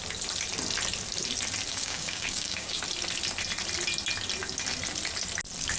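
Mirchi bajji, batter-coated green chillies, deep-frying in hot oil in a kadai: a steady sizzle full of rapid small crackling pops. The sound cuts out for an instant about five and a half seconds in.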